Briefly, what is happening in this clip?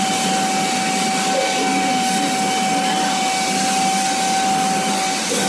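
Canister vacuum cleaner running steadily with a constant whine, its hose nozzle being worked through an Alaskan malamute's thick coat to pull out loose fur.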